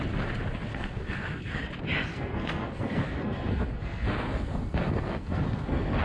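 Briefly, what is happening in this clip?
On-board sound of a mountain bike descending a dirt trail at race speed. Wind buffets the microphone over the rumble of tyres on the dirt, with rattling and knocks as the bike hits bumps.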